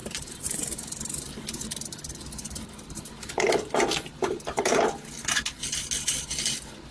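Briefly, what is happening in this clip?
Nuts, washers and threaded-rod axles clinking and rattling as plastic bow rollers are bolted on by hand, with scattered sharper knocks now and then.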